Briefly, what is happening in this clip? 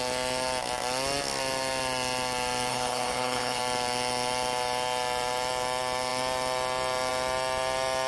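Two-stroke chainsaw ripping lengthwise along a log.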